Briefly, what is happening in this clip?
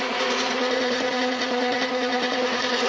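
Small electric motor driving the geared spool of a homemade PET filament winder, running steadily with an even hum over a rougher mechanical whirr.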